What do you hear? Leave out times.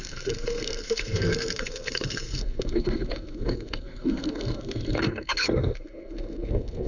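Water sloshing and bubbling with scattered knocks, a dull steady wash.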